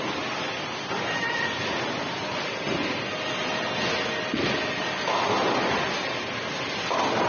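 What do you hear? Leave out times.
Bowling alley din: bowling balls rumbling down the wooden lanes and pins crashing in repeated swells, with a few sharp knocks.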